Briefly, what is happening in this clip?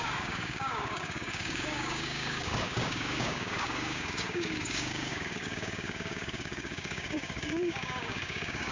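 Small go-kart engine running steadily as the kart drives off, with short shouts and laughter over it.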